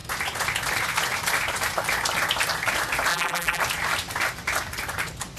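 Audience applauding with many hands clapping at once. It starts just after the beginning and dies away near the end.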